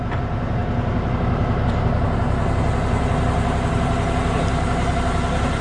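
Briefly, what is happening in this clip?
Diesel power unit of a Liebherr R 9350 hydraulic mining excavator running, a steady deep hum with a few held tones.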